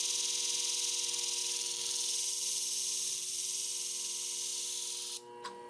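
Hardened steel shear blade grinding against the spinning coarse abrasive disc of a flat hone sharpening machine: a loud high hiss over a steady machine hum. The hiss cuts off suddenly about five seconds in as the blade is lifted off the disc, leaving the hum.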